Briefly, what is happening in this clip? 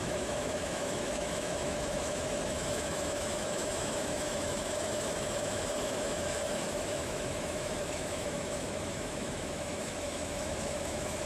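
Heavy rain pouring down in a steady, dense hiss. Late on it suddenly grows louder and brighter.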